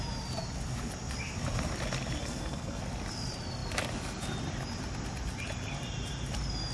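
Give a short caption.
Outdoor background of a steady low rumble.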